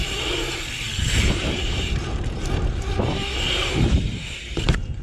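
BMX bike tyres rolling and carving on concrete, a steady rushing hiss with low rumble from wind on the rider's camera. There is one sharp knock about four and a half seconds in.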